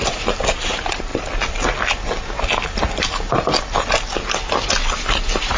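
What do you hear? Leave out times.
Close-miked eating sounds: a person biting into and chewing sticky, sauce-glazed rib meat, with many sharp wet mouth clicks and smacks and a few longer, noisier stretches.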